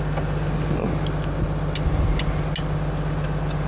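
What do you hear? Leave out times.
Knipex Raptor self-adjusting pliers being worked onto a steel fitting: a handful of short metal clicks and taps as the jaws bite and shift.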